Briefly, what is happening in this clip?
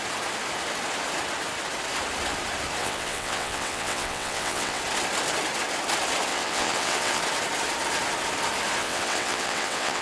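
Heavy rain falling steadily, an even unbroken hiss.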